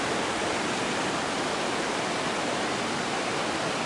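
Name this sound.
river cascade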